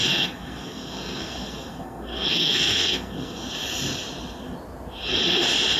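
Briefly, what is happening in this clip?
German shorthaired pointer puppy snoring in its sleep.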